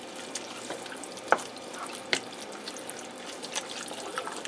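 Wooden spoon stirring a thick, wet mix of ground beef, chili beans and tomato sauce in a square Copper Chef XL pan: soft squelching, with two sharp clicks of the spoon against the pan.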